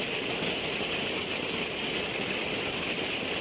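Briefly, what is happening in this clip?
Heavy rain falling in a steady downpour, with streams of water running off a roof edge.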